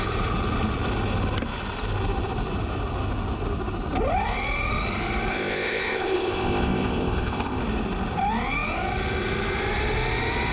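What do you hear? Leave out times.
Traxxas Slash BL-2S RC truck's brushless motor and drivetrain whining over tyre and road noise, heard from on board the truck.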